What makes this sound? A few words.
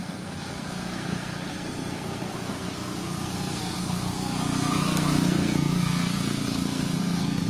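vehicle engine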